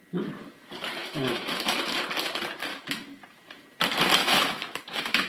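Plastic packaging crinkling and rustling as it is handled and opened by hand, in two stretches of dense crackle with a short lull between them.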